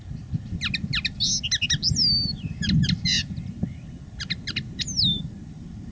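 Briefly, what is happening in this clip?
Common linnet singing.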